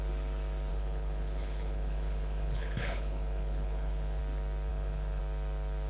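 Steady low electrical mains hum from the microphone and sound system, with one faint short sound about two and a half seconds in.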